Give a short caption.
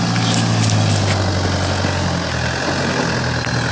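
Engine of an Isuzu light truck loaded with rubberwood logs, running under load with its pitch rising and falling.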